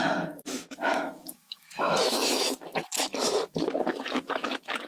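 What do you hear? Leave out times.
Close-miked eating of malatang spicy hot pot.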